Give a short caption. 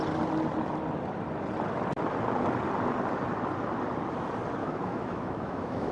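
Steady outdoor city-street ambience.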